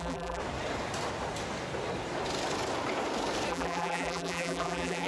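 Steady loud rumbling noise, with people yelling and screaming from about three and a half seconds in as the reverse bungee riders are flung up and swing.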